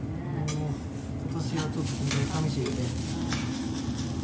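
Two metal spatulas scraping and tapping on a hot steel teppanyaki griddle as egg fried rice is chopped and turned, with several sharp clinks over the sizzle of the frying rice.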